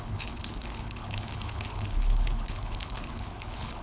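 Crisp, flaky yufka börek pastry being pulled apart by hand, its layers crackling in a run of small, sharp cracks. The crackle shows the pastry is still crisp a day after baking.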